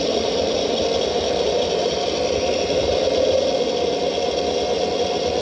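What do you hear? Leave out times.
Radio-controlled Taigen T-34 model tank driving on snow.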